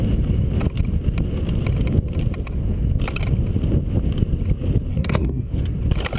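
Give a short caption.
Mountain bike running fast down a loose, rocky dirt trail: a steady rumble of tyres on gravel and the bike rattling over the bumps, mixed with wind on the microphone.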